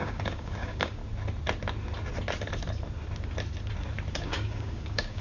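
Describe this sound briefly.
Hand tools clicking and tapping against metal in irregular bursts as the bolts and hose clamps of a cold air intake are tightened down, over a steady low hum.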